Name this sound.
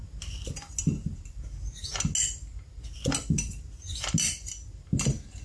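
tools and parts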